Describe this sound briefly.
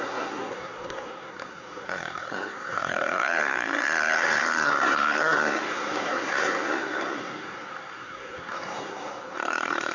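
Motocross dirt bike engine heard close up from the bike itself, revving up hard and easing off again in four big surges, its pitch rising and falling with the throttle.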